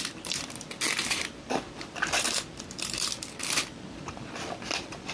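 Plastic packaging bags crinkling and rustling in the hands, in short irregular bursts, as bagged nozzles are handled and unwrapped.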